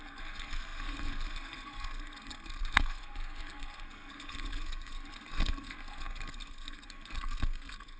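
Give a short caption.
Mountain bike ridden fast down a dirt forest trail, heard from a helmet camera: a steady rush of wind and tyre noise with a low rumble, and several sharp knocks from the bike hitting bumps.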